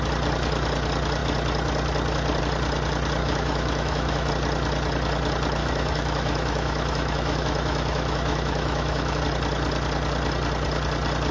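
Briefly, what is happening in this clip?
Caterpillar C15 (6NZ) inline-six diesel truck engine running at a steady idle.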